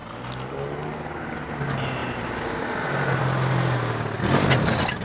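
Car engine running at low speed and getting steadily louder as it comes closer, with a broad rushing noise rising over it near the end.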